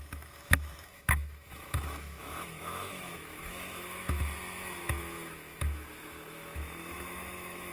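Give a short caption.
Honda three-wheeler's engine, heard from the rider's head, revving up and down in repeated surges as it is ridden over rough grass. Frequent heavy low thumps and sharp knocks come through with it as the machine and camera are jolted.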